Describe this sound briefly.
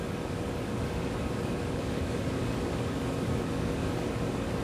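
Steady hum and hiss with a few faint held tones and no distinct strokes or knocks: the background noise of the recording.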